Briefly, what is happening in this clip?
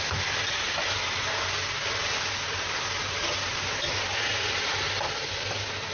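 Minced beef frying in an aluminium pot, sizzling while a metal spoon stirs and breaks it up, the spoon clicking and scraping against the pot.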